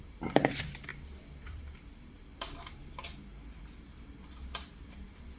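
Hard plastic clicks and taps from an Asus GT-AX11000 router and its antennas being handled while the antennas are fitted: a cluster of clicks about half a second in, then single clicks every second or so.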